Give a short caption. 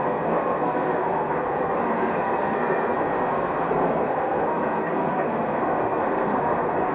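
Shin-Keisei car 252, an electric railcar with nose-suspended (tsurikake) traction motors, running steadily along the track: motor and gear noise mixed with wheels rolling on the rails, heard from inside the cab.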